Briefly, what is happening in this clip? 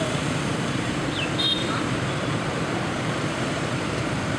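Dense motorbike and scooter traffic: many small engines running and passing at once in a steady mixed drone.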